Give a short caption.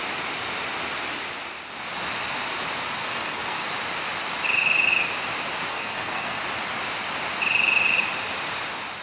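Steady rushing of a rocky river and its small cascades.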